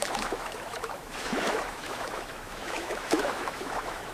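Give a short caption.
Riverside outdoor ambience.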